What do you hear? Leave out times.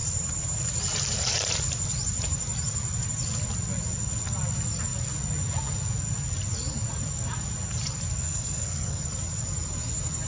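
Steady high-pitched drone of insects, with a low hum of background noise underneath.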